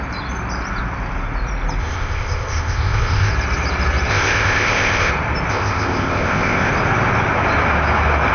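1959 Cadillac Eldorado Biarritz's V8 engine running at a low, steady pace as the car drives slowly toward the listener. The rumble grows steadily louder as it approaches, with a further jump in level near the end.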